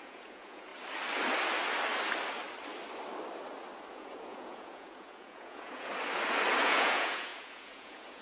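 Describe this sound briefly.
Ocean surf: waves washing in.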